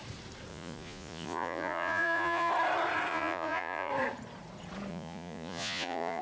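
African elephant trumpeting: one long, loud call lasting nearly three seconds from about one and a half seconds in, then a shorter call near the end. It is a threat call, driving off African wild dogs that have come near the elephants' calves.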